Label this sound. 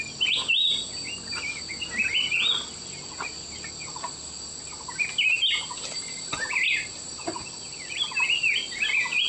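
birds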